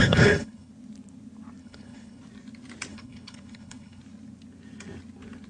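Dead air on a radio broadcast: near silence after a brief sigh at the start, with a few faint clicks in the middle.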